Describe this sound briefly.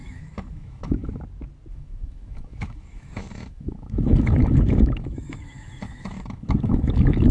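A diver breathing underwater.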